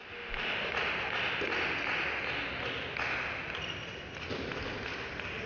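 Table tennis ball clicking against rackets and table during a rally: several faint, sharp clicks spaced irregularly over a steady hiss.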